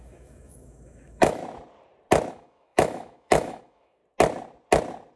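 Pistol fired in a rapid string: seven shots, the first about a second in, then about one every half second to second, each with a short echo.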